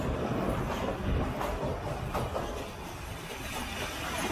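Nilgiri Mountain Railway metre-gauge passenger coaches running along the track, heard from an open coach window. A steady rumble runs throughout, with a few sharp wheel clicks a second or two in.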